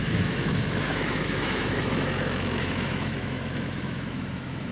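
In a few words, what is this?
motor glider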